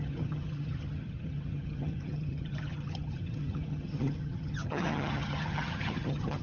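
A hooked striped bass thrashes and splashes at the water's surface beside the boat, briefly and loudly, about five seconds in. Under it runs a steady low rumble of wind and water around the boat.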